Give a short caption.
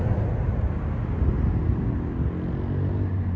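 Articulated lorry passing close by, a loud rush of engine and tyre noise that eases off.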